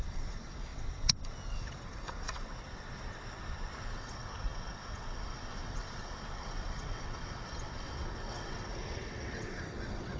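Steady low outdoor rumble, with one sharp click about a second in and a couple of fainter ticks soon after.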